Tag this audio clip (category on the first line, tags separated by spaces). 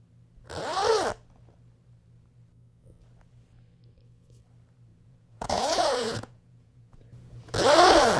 Sound effects > Objects / House appliances
coat jacket pants tent unzip zip zipper